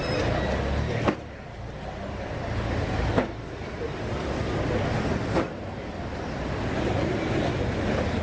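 Steady low rumble of street traffic and a running engine, with three sharp knocks about two seconds apart as cases of drinks are handled at the back of a delivery truck.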